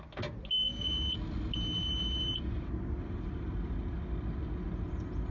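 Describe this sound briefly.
John Deere 450J bulldozer being started with its ignition key: a click, two short high beeps from the dash warning buzzer while the warning lamps light up, a faint steady hum.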